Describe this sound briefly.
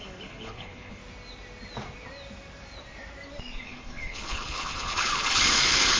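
A power drill running in bursts, with many sharp knocks and clatter between runs, during work on metal roofing.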